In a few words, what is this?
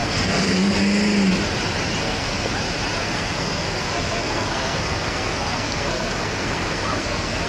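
vehicle engine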